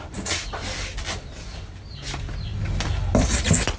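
A chair being moved and set down: light scrapes and clicks of handling, then two sharp knocks near the end as it is put in place.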